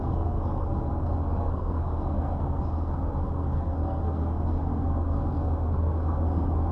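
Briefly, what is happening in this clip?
Engine and tyre noise inside a vehicle's cabin at highway speed.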